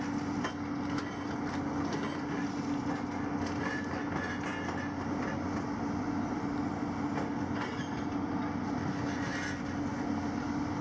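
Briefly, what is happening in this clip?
Diesel engines and hydraulics of two demolition excavators, a JCB and a Hitachi 250, running steadily with a constant low drone. Scattered knocks and clatter of concrete and debris come through as their grabs work the building and rubble.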